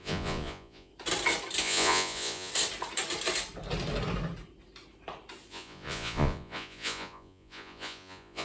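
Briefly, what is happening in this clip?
A kitchen utensil drawer is opened and rummaged through: utensils clatter and click against each other and the drawer. A few dull thumps come in between.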